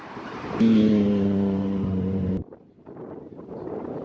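A motor vehicle's engine, a loud steady drone that comes in about a second in over road noise and cuts off suddenly before the halfway mark, followed by quieter outdoor noise.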